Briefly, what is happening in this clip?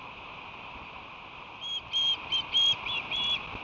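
Ospreys calling: a soft run of about seven short rising chirps.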